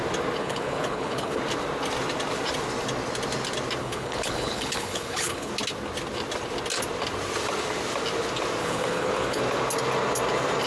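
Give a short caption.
Car interior while driving.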